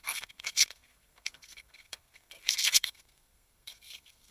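A few short scraping, rustling sounds at uneven intervals, with no engine running.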